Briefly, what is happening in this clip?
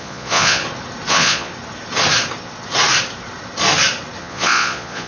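Kitchen knife chopping a bunch of fresh dill and parsley on a wooden cutting board.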